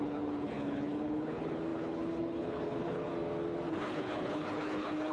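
A racing car engine runs at steady, fairly low revs. The pitch creeps slowly upward, then drops back about two-thirds of the way through.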